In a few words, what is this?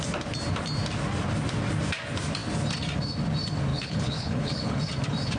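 hammer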